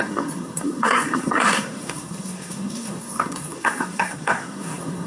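A metal fork mashing sardines on a porcelain plate, the tines clinking and scraping against the plate in irregular taps.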